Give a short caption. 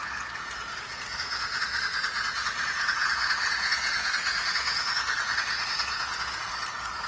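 Sound decoders (LokSound 4, running a C11 steam sound program) in a double-headed pair of HO-scale model steam locomotives, a KATO C56 and a Tramway C12, playing a steam locomotive's running sound of chuffing exhaust and steam hiss through their small onboard speakers, steady throughout.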